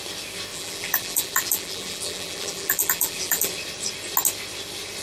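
Computer mouse button clicking about a dozen times in three quick clusters, scrolling a list down.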